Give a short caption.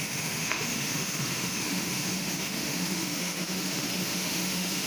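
Ka-bang fish sizzling steadily in hot oil in a frying pan, over the steady hum of a range hood fan.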